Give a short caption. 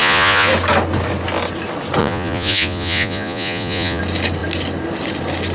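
Crushed Oreo cookie pieces being sprinkled and handled over a container of ice cream.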